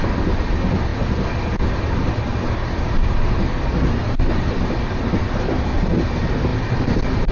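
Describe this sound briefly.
Indian Railways express train running at speed, heard from an open coach door: a steady wheel-on-rail rumble with scattered knocks from the track.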